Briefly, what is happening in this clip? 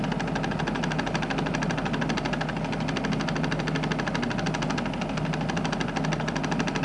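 Film projector running steadily: a continuous mechanical whirr with a low hum, unchanging throughout.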